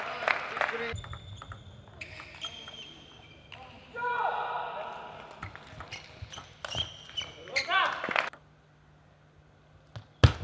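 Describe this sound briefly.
Table tennis rallies: the ball's sharp clicks off rackets and the table come in quick runs, broken by pauses between points.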